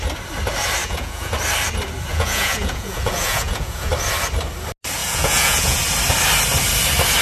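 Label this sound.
steam locomotive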